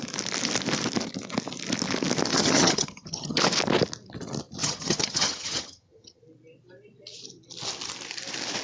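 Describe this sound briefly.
Crinkling and rustling of handled material.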